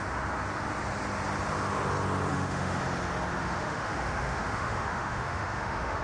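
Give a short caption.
Steady rush of road traffic on an Autobahn.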